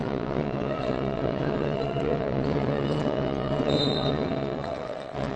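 A basketball being dribbled on a hardwood court, with the voices and din of a basketball hall behind it. The noise thins out near the end.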